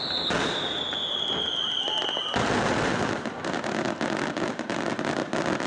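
Aerial fireworks at close range: a high whistle that slides down in pitch ends in a loud bang about two and a half seconds in, followed by dense, rapid crackling from the bursting shells.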